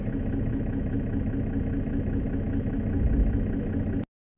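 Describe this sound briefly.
Interior sound of a Mercedes-Benz Citaro bus on the move: its OM457LA straight-six diesel engine running.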